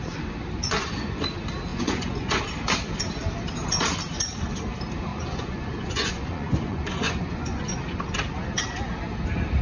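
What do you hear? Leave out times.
Fireground noise: a steady low rumble of idling fire apparatus, broken by many irregular sharp knocks and clinks.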